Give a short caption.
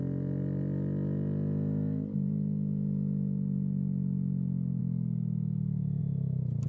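Honda Grom 125's single-cylinder four-stroke engine revving hard through a run of bends. Its pitch climbs and drops again and again.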